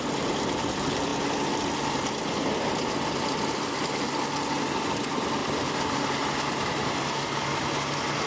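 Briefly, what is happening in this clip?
Kubota DC105X combine harvester running steadily as it harvests rice. Its engine and machinery make a dense, even noise with a constant hum.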